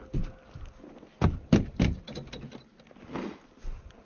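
Footsteps and a few dull thuds, about four in the first two seconds, as someone steps over and knocks against scrap sheet metal and pipes in dry grass, then a brief rustle about three and a half seconds in.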